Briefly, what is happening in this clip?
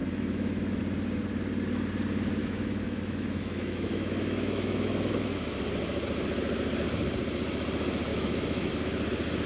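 Honda Africa Twin's 1084 cc parallel-twin engine running as the motorcycle is ridden, with a steady rush of wind and road noise. The engine note changes pitch a few times as the speed changes.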